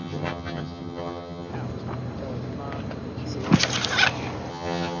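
Night-time outdoor ambience: faint insect chirping over a steady low hum, with a few short sharp clicks or rustles about four seconds in.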